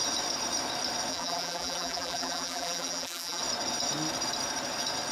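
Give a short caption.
16mm film projector running steadily.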